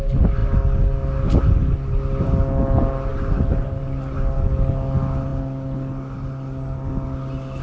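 An engine drones steadily, its note holding level while it slowly fades, with wind buffeting the microphone at the start.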